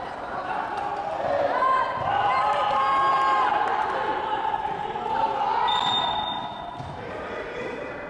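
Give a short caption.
A basketball bouncing on a hardwood gym floor during a wheelchair basketball game, with players' voices calling out across the court.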